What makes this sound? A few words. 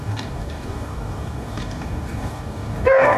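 puppy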